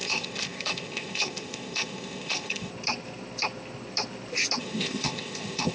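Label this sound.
pocket watch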